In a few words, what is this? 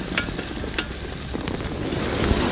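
handling noise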